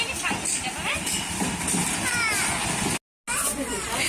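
Outdoor background of distant voices, with a couple of short falling cries about two seconds in; the sound drops out completely for a moment a little past three seconds, at a cut.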